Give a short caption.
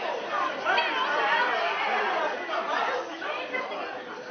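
Several people talking over one another in indistinct chatter, spectators close to the camera at a rugby league match.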